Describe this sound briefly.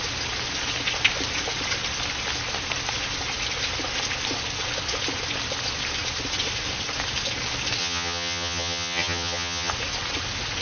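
Steady rain falling: an even hiss, dotted with small sharp drop ticks.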